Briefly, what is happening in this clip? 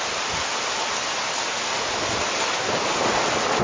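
Steady heavy rain with thunder.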